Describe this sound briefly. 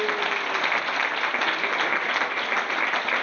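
Audience applauding steadily, many hands clapping.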